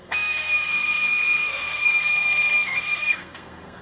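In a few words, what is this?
power tool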